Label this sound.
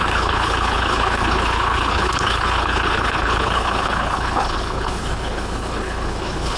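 diesel engine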